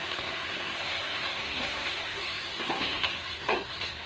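Raw beef pieces sizzling steadily in hot oil on golden fried onions and ginger-garlic in an aluminium pot, the meat just added to the pan. A few light knocks come in the second half.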